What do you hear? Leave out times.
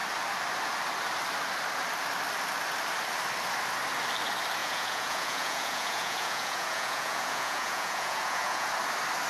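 Several Marx toy trains running at once on three-rail tinplate track: a steady rushing noise of metal wheels on the rails and the locomotive motors, even and unbroken throughout.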